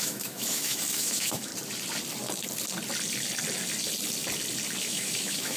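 Galapagos giant tortoise biting and tearing leaves: a scatter of wet snapping clicks over the first three seconds or so, over a steady hiss.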